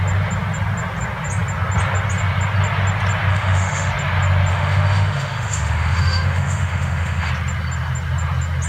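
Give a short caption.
Bulldozers' diesel engines running: a steady low drone that swells and eases, with short sharp sounds now and then.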